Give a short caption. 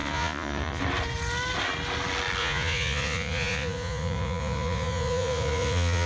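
SAB Goblin 700 KSE electric RC helicopter with a Scorpion brushless motor flying aerobatics.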